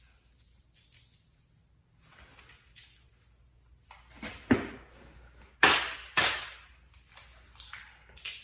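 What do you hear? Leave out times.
Raw eggs crushed by hand, the shells cracking and crackling over bowls of dry dog kibble, in short scattered bursts with pauses between.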